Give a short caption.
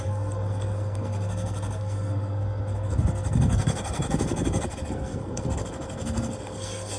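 A steady low hum with a few short, sharp clicks and taps.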